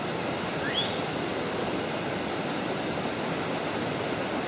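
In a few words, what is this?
water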